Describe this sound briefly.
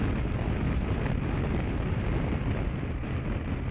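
Yamaha TDM850's parallel-twin engine running at a steady cruise, mixed with heavy wind rush on the camera's microphone.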